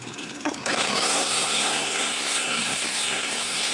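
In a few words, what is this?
power tool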